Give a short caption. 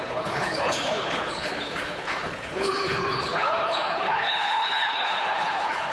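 Indoor volleyball rally in a large gym: a steady hubbub of spectators' and players' voices with players calling out, broken by sharp smacks of the ball being hit.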